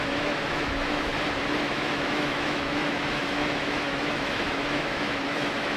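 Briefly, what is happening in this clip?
Air bike's fan spinning fast under hard pedalling: a loud, steady whoosh with a constant hum.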